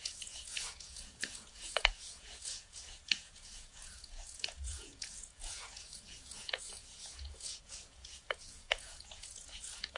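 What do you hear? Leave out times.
Close-miked fingers rubbing and pressing around the ear of a mannequin head, giving dense crackly rubbing strokes.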